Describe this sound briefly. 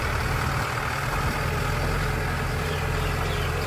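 Heavy diesel engines of a dumper truck and a backhoe loader running steadily.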